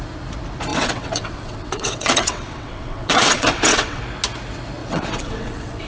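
Scattered short metallic clinks and scrapes, about half a dozen, loudest a little before the middle, as a Ford Crown Victoria differential cover is handled and turned over, against a steady low hum.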